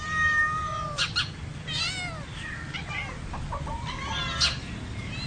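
Several domestic cats meowing repeatedly, first one long drawn-out meow, then shorter rising-and-falling meows at different pitches that sometimes overlap, with a few sharp short clicks among them.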